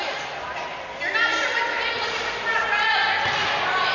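Young children's high voices shouting, two louder calls about a second and a half apart, echoing in a large hall.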